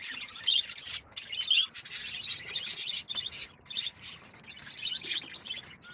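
Budgerigars chattering: a busy, unbroken stream of high chirps and squawks, with a couple of short lulls in the second half.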